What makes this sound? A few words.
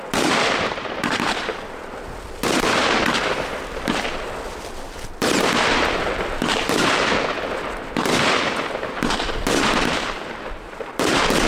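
fireworks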